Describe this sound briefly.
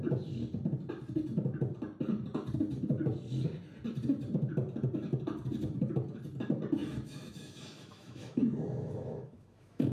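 Solo freestyle beatboxing: a fast run of mouth-made bass and drum sounds with quick clicks.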